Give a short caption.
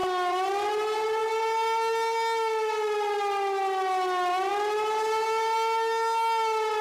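Hörmann HLS 273 pneumatic high-power siren sounding the German "warning of the population" signal (formerly the air-raid alarm) on a test alarm.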